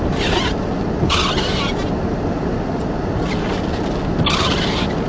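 Steady low rumble of a stopped vehicle idling, heard inside the car's cabin. Four short hissing swishes come over it in two pairs, each pair about a second apart.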